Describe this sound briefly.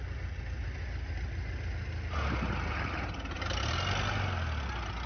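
Car engine running steadily at low revs.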